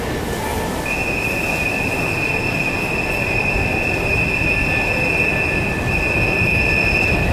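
A steady high-pitched whine starts about half a second in and holds, over a low background rumble.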